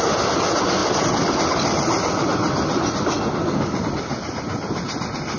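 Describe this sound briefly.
Narrow-gauge passenger coaches rolling past on the track, wheels clattering on the rails, the sound fading steadily as the train moves away.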